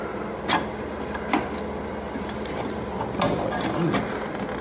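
Sharp metal clicks and taps, three louder ones spread over a few seconds, as the Honda 70's cylinder barrel is worked up and off its long studs.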